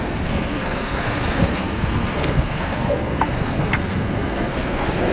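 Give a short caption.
Steady wind noise rushing on the camcorder microphone beside open water.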